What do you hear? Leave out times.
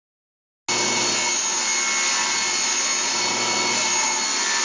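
Table saw ripping a long wooden board lengthwise.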